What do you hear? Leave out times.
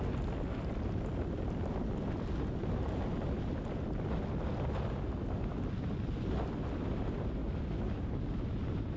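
Steady rushing wind noise buffeting the microphone, heaviest in the low end, with no break or change.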